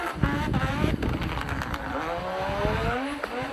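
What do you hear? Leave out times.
Turbocharged five-cylinder engine of an Audi Sport Quattro rally car revving hard again and again, its pitch climbing under acceleration and dropping back at each lift or gear change.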